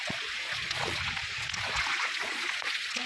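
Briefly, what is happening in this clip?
Steady hiss of heavy rain and a running stream, with scattered small clicks and taps throughout.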